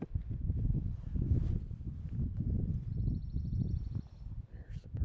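Wind buffeting the camera microphone, a dense low rumble, with handling clicks and knocks and a brief ticking whir around the middle.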